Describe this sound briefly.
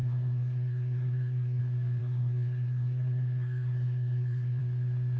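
A steady low pure tone with faint higher overtones: the sine tone that sets the membrane vibrating and works the plastic substance into balls.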